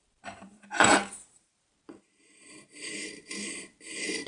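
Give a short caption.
Several rasping strokes of a flat metal file on the wooden drawer of a puzzle box, easing it so the box opens without sticking.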